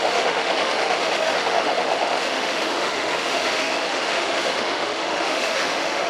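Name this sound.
freight train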